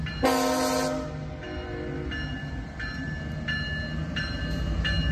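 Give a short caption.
Freight train passing a grade crossing.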